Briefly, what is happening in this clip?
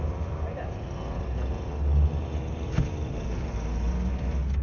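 Low, steady rumble of a motor vehicle engine.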